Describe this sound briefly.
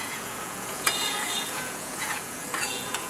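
Metal spatula scraping and clinking against a large shallow steel pan as minced meat fries in it with a steady sizzle. Several sharp metal clicks stand out, a few of them ringing briefly.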